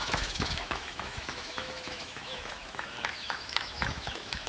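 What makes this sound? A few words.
footsteps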